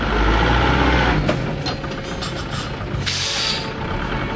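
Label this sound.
truck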